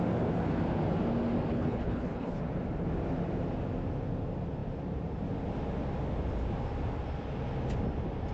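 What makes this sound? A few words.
truck engine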